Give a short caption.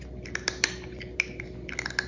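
A cat chewing crunchy food, with rapid crunches in bursts and short pauses between them.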